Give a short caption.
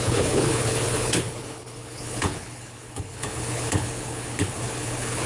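Steam and condensate hissing and spitting out of a Dunham No. 1 thermostatic steam trap's outlet, the hiss dipping briefly several times: the trap is not sealing and live steam is blowing through it.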